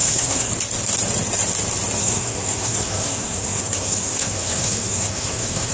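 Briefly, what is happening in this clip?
Gas stove burner flame running steadily with scattered faint crackles as marinated chicken on a skewer chars directly in the flame.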